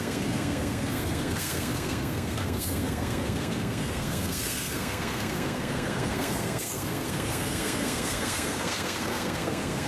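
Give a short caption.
Double-stack intermodal container train rolling past at close range: a steady rumble of steel wheels on the rails, with irregular clicks as wheels cross rail joints.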